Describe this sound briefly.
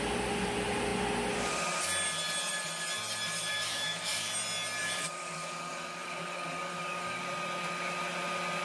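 Table saw ripping a rough-sawn 1x12 board on a jointer sled, the blade cutting through the wood with the dust collector running.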